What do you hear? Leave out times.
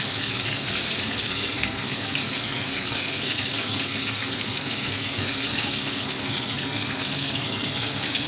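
Lote (Bombay duck) fish chops shallow-frying in hot oil in a nonstick pan, a steady sizzle.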